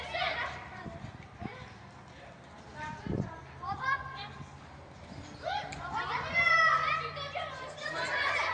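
Children shouting and calling to each other during a football game, the calls growing busier in the second half. There is a single dull thud about three seconds in.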